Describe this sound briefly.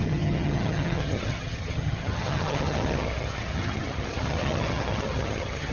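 Small sea waves washing onto the shore.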